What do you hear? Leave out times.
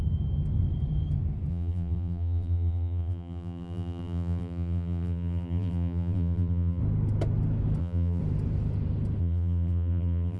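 Steady low rumble of a moving car heard from inside its cabin.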